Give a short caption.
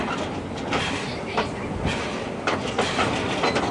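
The K 92 steam locomotive and its train running along the track, heard from the car just behind. It makes a busy, irregular clatter of clicks from the wheels and running gear.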